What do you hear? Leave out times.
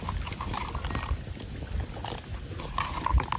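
Chunks of potato and carrot dropped by hand into a pot of water heating over a wood fire.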